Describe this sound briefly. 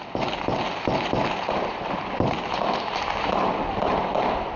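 Gunfire in an urban firefight: a dense run of rifle shots, near and far.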